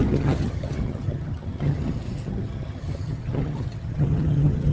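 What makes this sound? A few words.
wind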